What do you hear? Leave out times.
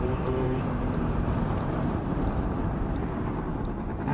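Small 50cc motorbike engine running on the move, with wind noise.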